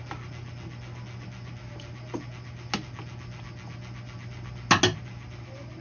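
A white spoon stirring a stew of bottle gourd cubes in a metal pot, rubbing and scraping against the pot, with a few light clicks and then two sharp knocks about five seconds in. A steady low hum runs underneath.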